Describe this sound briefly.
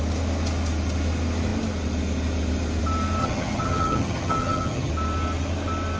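Wheel loader's diesel engine running steadily, heard from inside the cab, with occasional clunks.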